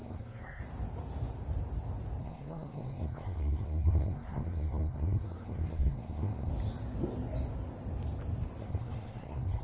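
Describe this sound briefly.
Insects droning in one steady high-pitched tone, with a low rumble on the microphone and a few faint short calls.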